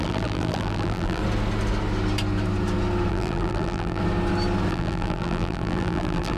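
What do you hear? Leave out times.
International Harvester 2+2 articulated tractor's diesel engine running steadily under load as it pulls a chisel plow through the soil, heard from inside the cab.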